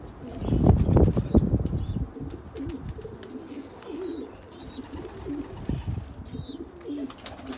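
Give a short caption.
Domestic pigeons cooing over and over, several birds at once.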